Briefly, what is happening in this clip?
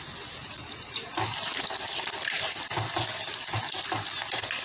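Breadcrumb-coated egg bread rolls deep-frying in hot oil in a steel kadai.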